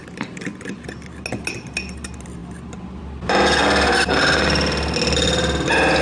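A metal fork stirring a wet strawberry and baking soda paste in a small glass bowl. At first there are light clicks of the fork against the glass. About three seconds in it becomes a loud, fast whisking with rapid scraping against the bowl.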